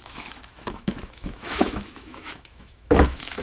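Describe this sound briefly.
Styrofoam packing being pulled out of a cardboard box.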